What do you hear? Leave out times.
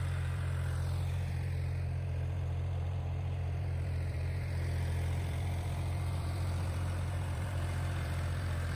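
DongFeng 244 mini tractor's diesel engine running steadily under power.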